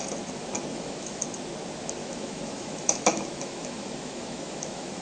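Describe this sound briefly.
Small magnetic balls clicking as they snap together and are pulled apart by hand: scattered sharp ticks at an uneven pace.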